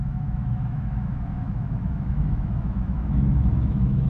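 Low, steady background rumble with a faint hum, growing louder about three seconds in.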